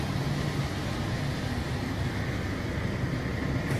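Steady low hum and hiss of indoor background noise, with no distinct events.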